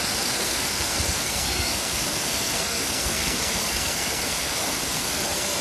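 Steady rush of water from Chōji Falls, a waterfall mostly frozen into an ice fall, with water still pouring out beneath the ice.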